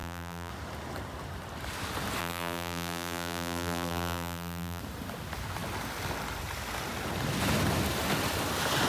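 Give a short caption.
Ocean waves breaking on a sandy beach.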